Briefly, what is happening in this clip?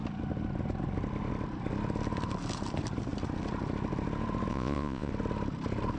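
Trials motorcycle engine running steadily as the bike is ridden over rocky ground, with a few brief knocks and clatter from the bike over the rocks.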